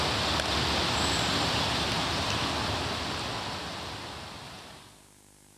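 Wind rushing over a camcorder's built-in microphone, a steady noise with one light click about half a second in. The noise fades away over the last two seconds, leaving only a faint low hum.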